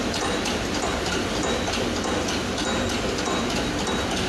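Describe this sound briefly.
Automatic tea-bag packaging machine (MP160) running, its mechanism clicking in a steady, even rhythm over a hum.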